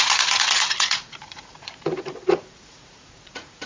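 Hard plastic toy Full Bottle (Kamen Rider Build Cake Full Bottle) rattling rapidly as it is shaken by hand, a dozen or more clicks a second, stopping about a second in. A few faint knocks follow.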